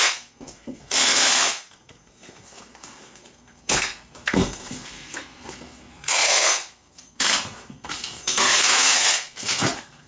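Packing tape being pulled off a handheld tape-gun dispenser onto a cardboard box in about five noisy pulls, short and long, with two sharp knocks around four seconds in.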